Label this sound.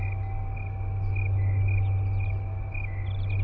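cricket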